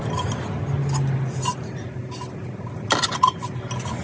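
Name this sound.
exhaust muffler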